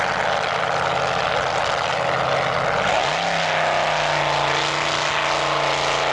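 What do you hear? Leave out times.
Modified pulling tractor's engine running loud and steady.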